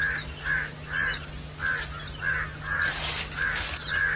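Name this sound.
bird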